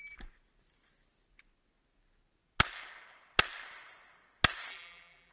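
Shot-timer start beep, a short high tone, followed about three seconds later by four handgun shots spaced roughly a second apart, each ringing out afterward.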